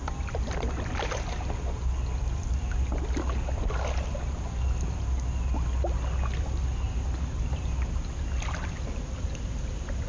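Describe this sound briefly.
Kayak paddle strokes on calm water.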